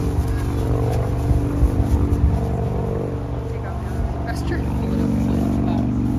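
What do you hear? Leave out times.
A steady low engine hum.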